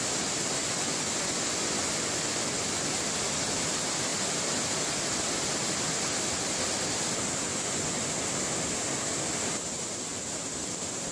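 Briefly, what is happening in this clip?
Large waterfall in flood: heavy white water pouring over rock in a steady, loud rush.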